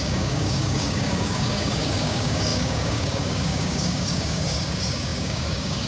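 A loud, steady low rumble, with no clear beginning or end.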